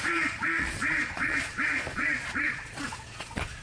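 A duck quacking in a quick run of about eight calls, roughly two to three a second, then stopping; a single sharp knock follows near the end.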